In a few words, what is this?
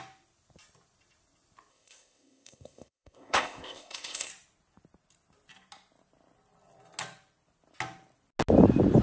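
toy bowling pins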